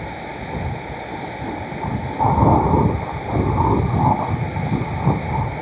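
Wind buffeting an outdoor camera's microphone as an uneven rumble, gusting louder about halfway through.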